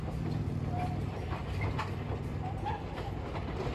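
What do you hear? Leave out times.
Streetcars running over street-track rails and points.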